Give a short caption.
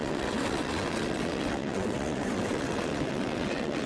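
Mixed freight train cars rolling past close by: a loud, steady rumble and clatter of steel wheels on rail, with the clickety-clack of wheels passing over rail joints.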